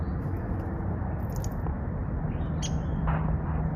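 A few faint, short, high bird chirps over a quiet outdoor background.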